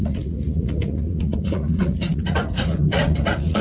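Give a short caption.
A bolt being worked by hand into the grease-packed pilot bearing in the crankshaft end: faint scattered metal clicks and handling noises over a low steady hum.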